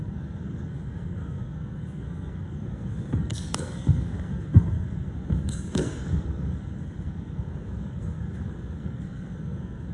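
Feet of a changquan wushu performer thudding and stamping on a carpeted mat, with a few sharp slaps around three and a half and five and a half seconds in, over a steady low rumble. The loudest thud comes about four and a half seconds in.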